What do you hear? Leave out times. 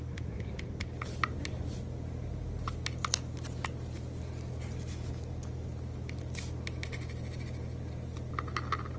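Scattered light clicks and short scratching sounds as a wax floor-repair crayon is melted against a hot glue gun's metal nozzle and the nozzle is worked into a dent in the wooden floor, over a steady low hum.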